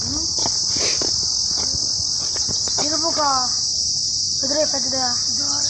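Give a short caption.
Steady, high-pitched chorus of crickets or similar insects shrilling without a break.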